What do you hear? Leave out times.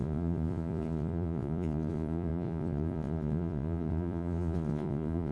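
Steady running rumble inside the upper deck of a JR East Tokaido Line double-decker Green car as the train pulls out along a station platform, with a few faint clicks.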